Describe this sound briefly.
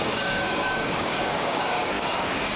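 DRG class 24 steam locomotive 24 009 working a goods train past.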